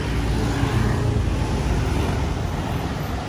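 Street traffic noise: motor vehicles running and passing as a steady rumble.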